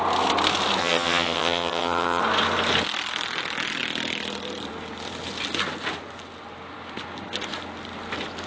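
Skid steer brush cutter chewing through brush, with dense cracking and splintering of wood over the machine's engine. The low engine hum drops away suddenly about three seconds in while the crackling goes on.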